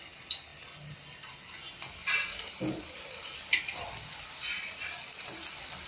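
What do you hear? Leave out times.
Semolina-and-potato fries deep-frying in hot oil in a kadai, a steady sizzling hiss, with a few sharp clicks and knocks.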